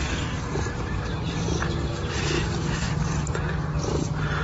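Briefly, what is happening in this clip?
Domestic cat purring steadily while being stroked.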